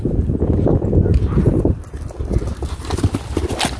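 A horse's hoofbeats on turf as it comes in toward a brush fence at a canter and takes off over it, with a sharp click near the end.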